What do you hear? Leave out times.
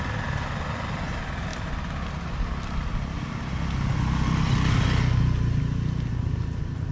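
Motor vehicle engines running close by on a street.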